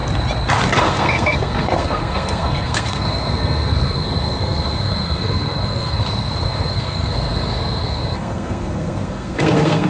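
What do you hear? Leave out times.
Several sharp bangs over a steady low rumble.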